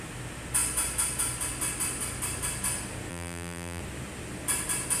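Machinery noise: a steady low hum with two spells of fast, regular rattling at about five strokes a second, each lasting a couple of seconds.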